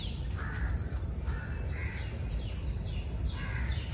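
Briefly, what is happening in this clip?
Birds calling.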